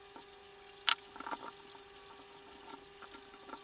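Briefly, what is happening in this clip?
Scattered plastic clicks and taps as a small Bluetooth speaker's circuit board and plastic housing are fitted back together by hand.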